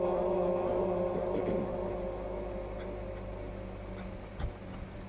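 The last held note of Quran recitation dying away through the PA system's echo, fading slowly over several seconds. A faint low hum remains, with a single soft click about four and a half seconds in.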